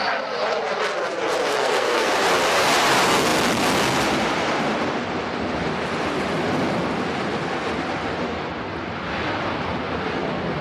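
F-22 Raptor's twin Pratt & Whitney F119 turbofan engines in a low pass: a falling whine as it goes by, then a loud rushing jet noise with crackle that builds to a peak about three seconds in and slowly eases away.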